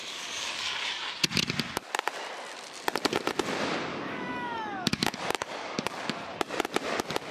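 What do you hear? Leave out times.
Class C consumer fireworks going off in rapid succession: bangs of aerial bursts and dense crackling.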